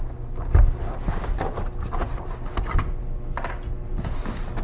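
Handling of the Acer Aspire E5-574 laptop's plastic case: a run of irregular plastic clicks and knocks as it is lifted and set down on the bench mat, with a couple of brief rubbing scrapes.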